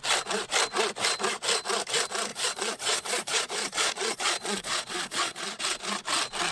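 Silky Gomboy 300 mm medium-tooth folding hand saw cutting through a birch branch with quick, even back-and-forth strokes, about four a second. It is a much faster cut than the cheap saw managed.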